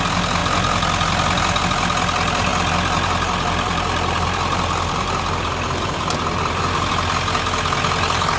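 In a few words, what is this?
diesel engine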